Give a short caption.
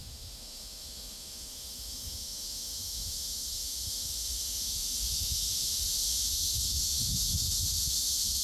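Cicada chorus.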